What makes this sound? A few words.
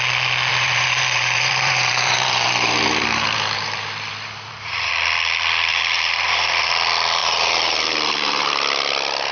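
light aircraft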